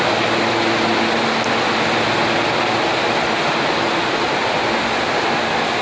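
Nishitetsu 3000 series electric train running alongside the platform: a steady rushing rumble of wheels and running gear that grows slightly quieter, with a faint low hum coming and going.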